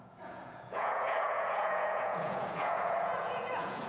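Dogs barking and vocalising in a large, echoing indoor hall, loud and nearly continuous from about a second in, with people's voices mixed in.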